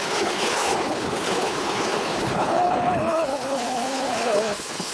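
Loud rushing noise of a snow tube sliding fast down a snow run, with wind buffeting the microphone. About two and a half seconds in, a person's voice lets out a long, wavering cry lasting about two seconds.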